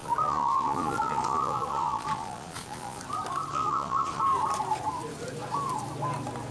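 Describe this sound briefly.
Many zebra doves (perkutut) cooing at once, their trilled coo phrases overlapping without pause.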